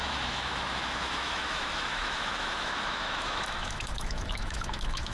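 Steady hiss of rain over a wet road, then water pouring from a roof downspout and splattering onto gravel, with many small splashes from about three and a half seconds in.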